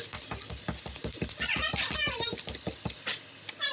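Rapid, sticky clicking and tapping of fingertips working tacky glue-stick residue on a glass tabletop, the glue gumming up into stringy slime; the quick run of sharp ticks stops a little after three seconds.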